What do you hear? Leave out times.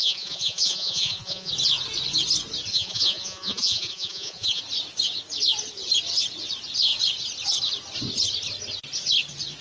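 Small birds chirping.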